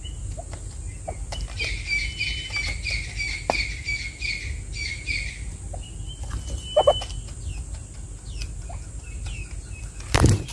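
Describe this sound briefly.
Sharp knocks of a Natal spurfowl pecking at a plastic seed feeder, a few scattered through.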